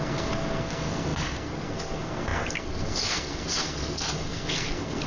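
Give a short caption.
Wet squishing of gloved hands working ground meat and egg wash.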